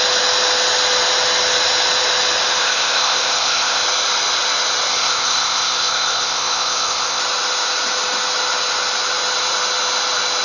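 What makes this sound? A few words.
CNC router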